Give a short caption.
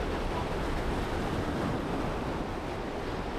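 Surf breaking and washing around the waders, a steady rushing noise.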